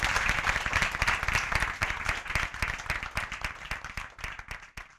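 Audience applauding, the clapping thinning and fading before it cuts off suddenly near the end.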